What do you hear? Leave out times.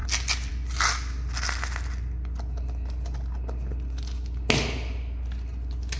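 Hands handling small sugar-coated chocolate candies and plastic candy containers: irregular clicks, rattles and crinkles.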